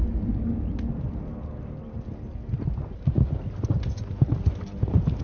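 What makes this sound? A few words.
horse hooves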